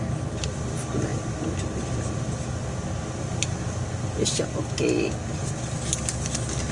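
A steady low hum runs throughout, with scattered light clicks and a short murmur of voice about four to five seconds in.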